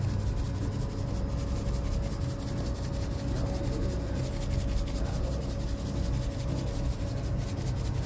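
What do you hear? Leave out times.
Steady low rumble and hum of bakery machinery such as the oven's burner and motor, running without a break.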